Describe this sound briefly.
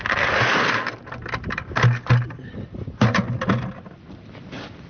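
A bucket of small gravel dumped onto a steel diamond-plate sheet.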